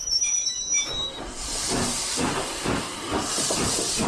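A brief high squeal of train wheels or brakes in the first second. Then Southern Railway S15 steam locomotive No. 825, close alongside, hisses loudly with steam in two surges, the second near the end, over uneven low beats.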